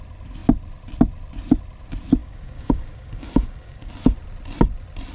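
A knife chopping garlic on a cutting board: about ten firm chops, roughly two a second, in a steady rhythm.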